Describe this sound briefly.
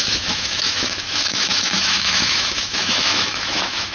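Plastic wrapping crinkling and rustling as it is handled and cut with scissors, in irregular crackles.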